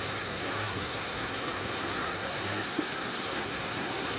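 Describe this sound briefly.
Small muddy stream flowing, a steady rushing water sound.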